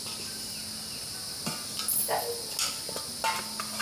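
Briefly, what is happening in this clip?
Steady, high-pitched drone of an insect chorus.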